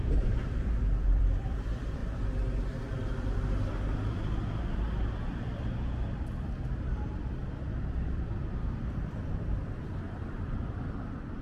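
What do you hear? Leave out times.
City street traffic: a steady low rumble of engines and tyres.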